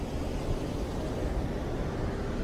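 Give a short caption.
Niagara Falls pouring: a loud, steady rush of falling water, heaviest in the low end.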